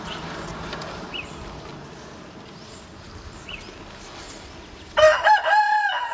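A rooster crowing once: a loud call of about a second and a half that starts about five seconds in. Before it there is a steady background hiss with a few faint chirps.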